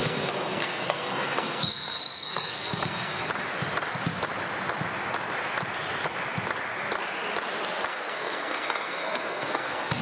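Volleyball game in a reverberant sports hall: a referee's whistle blows briefly about one and a half seconds in, and a volleyball bounces on the court floor several times over a steady background of crowd chatter.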